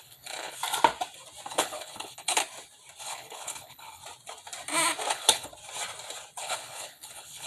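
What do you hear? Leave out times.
Cardboard packaging being handled: irregular rubbing, scraping and small clicks as the fasteners holding the toy to the box are twisted loose, with a couple of sharper clicks.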